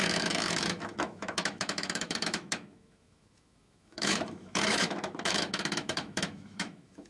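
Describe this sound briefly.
Mechanical timer dial on a Zanussi tumble dryer being turned by hand, clicking as it goes round. First a scatter of single clicks.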